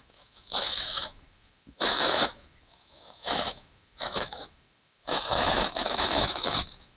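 Clear plastic bag wrapped around a potted plant rustling as it is handled and pulled open by hand, in several short bursts, the longest about a second and a half near the end.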